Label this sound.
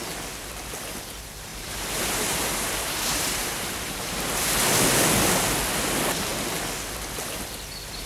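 rushing noise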